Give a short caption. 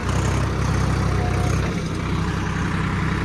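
Swaraj 855 4x4 tractor's three-cylinder diesel engine running steadily at low throttle under load, pulling a fully sunk 11-tine cultivator.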